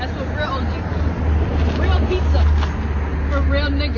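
A steady low rumble with short snatches of voices near the start and again near the end.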